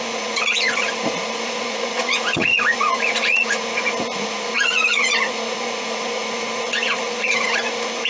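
A spatula stirring thick, sticky slime in a plastic bowl, squeaking and squelching in short spells every second or two. A steady hum runs underneath.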